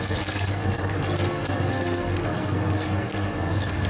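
Water pouring in a steady stream from a measuring jug into an electric pressure cooker's metal inner pot, splashing onto the cabbage rolls inside.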